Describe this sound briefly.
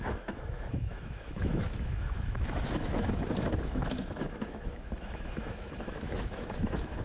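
Mountain bike descending a rough dirt singletrack: tyres on loose dirt and roots, the bike rattling and knocking over bumps, with wind noise on the handlebar-level camera microphone.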